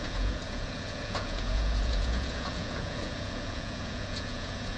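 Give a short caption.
CAT 320D hydraulic excavator's diesel engine running steadily under load as it digs and swings, with the dump truck's diesel running alongside.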